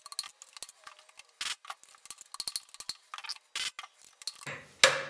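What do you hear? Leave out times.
Rapid, light metal-on-metal taps of a hammer on an SM465 four-speed transmission's rear bearing, seating it further down the shaft to expose the snap ring groove.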